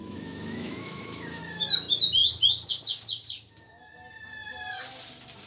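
A songbird gives a loud run of about eight quick, falling notes starting about one and a half seconds in, over fainter whistled bird calls. Aluminium foil crinkles as it is handled.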